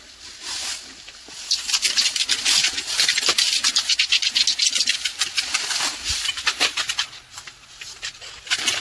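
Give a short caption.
Fabric shears cutting through folded stretch fabric in runs of quick snips, mixed with the rustle of paper and cloth being handled. It comes in two stretches with a short pause between.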